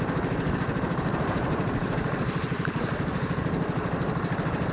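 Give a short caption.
Small motorized fishing boat's engine running steadily at sea, a fast, even putter.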